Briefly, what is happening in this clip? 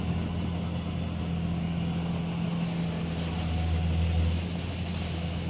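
Rice combine harvester's engine running steadily under load as it cuts and threshes rice.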